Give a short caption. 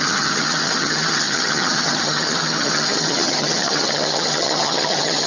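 5-inch gauge live-steam model of a C2 Atlantic locomotive running along its track, giving off a steady hiss of steam.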